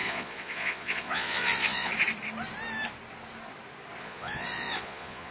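A kitten mewing: about four short, high-pitched cries, each rising then falling in pitch, a second or two apart.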